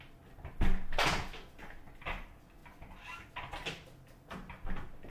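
A back door being shut: one loud sudden bang about half a second in, then several fainter knocks and rustles.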